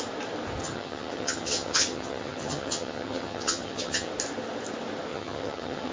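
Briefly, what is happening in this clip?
Crisp fried fuchka (pani puri) shells cracking and crunching as they are broken open with the fingers.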